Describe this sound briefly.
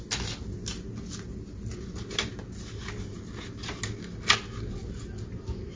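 Paper dollar bills rustling and sliding into clear plastic binder pockets as pages are turned, with scattered clicks and taps.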